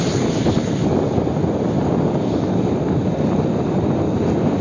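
Steady rumble of wind on the microphone and road noise on a wet road. In the first second a passing vehicle's tyres hiss on the wet surface.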